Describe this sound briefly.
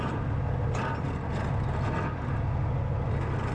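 Truck diesel engine idling steadily, with a few short scrapes and knocks as a wooden push broom is pulled out from under a rubber strap and its handle bumps against the steel deck.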